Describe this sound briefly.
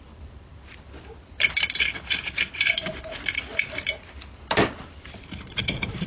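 Metal parts of a small two-stroke moped engine being handled and fitted together by hand: scattered clinks, rattles and sharp knocks, with several louder bursts of metallic clatter as the cylinder and head are set onto the crankcase.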